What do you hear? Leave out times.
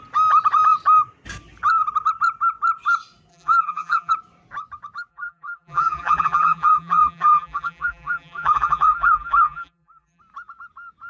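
Zebra dove (perkutut) cooing: loud bouts of rapid staccato coos joined by softer, fast trilled runs, with two short pauses. This is the perkutut lure call (pancingan) used to draw in other doves.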